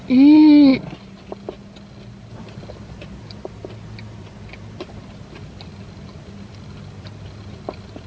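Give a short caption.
A person chewing a crunchy cookie studded with pretzel pieces, heard as scattered small crunches and mouth clicks.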